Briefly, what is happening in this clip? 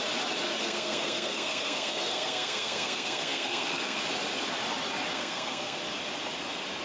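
LMS Royal Scot class 4-6-0 steam locomotive 46100 and its coaches rolling into a station to stop.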